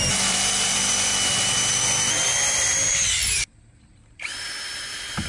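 Power drill running steadily with a high whine, winding down about three seconds in. After a short pause a quieter steady motor whine starts near the end.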